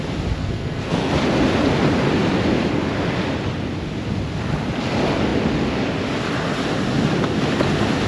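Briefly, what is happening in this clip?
Ocean waves breaking on a shore.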